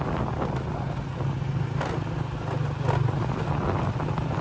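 Motorcycle engine running steadily while being ridden, under a broad rushing noise, with a couple of brief knocks about two and three seconds in.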